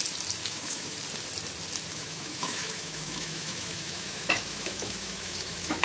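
Cubed raw potatoes sizzling in hot ghee and oil with whole cumin and mustard seeds: a steady frying hiss, with a few sharp pops in the second half.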